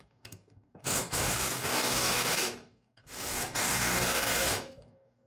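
Cordless impact driver hammering nuts tight on tiller tine-holder bolts. It runs in two bursts of about a second and a half each, the first about a second in and the second just past three seconds.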